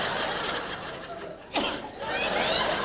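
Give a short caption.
A theatre audience laughing.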